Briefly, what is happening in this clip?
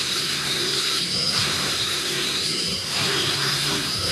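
Small quadcopter drone's electric motors and propellers whining continuously while held in the hand close to the floor, the high whine dipping briefly in pitch again and again.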